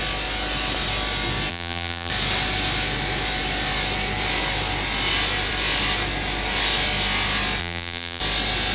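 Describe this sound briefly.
Metal scraping, rubbing and clinking as the conveyor guide rails and sensor brackets of a bottle-filling machine are loosened and moved with a hex key, over a steady low hum.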